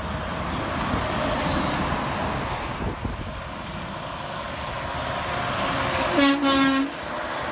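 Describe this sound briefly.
Heavy diesel trucks pulling through an intersection.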